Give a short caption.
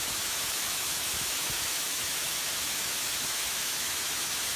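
Waterfall rushing as a steady hiss.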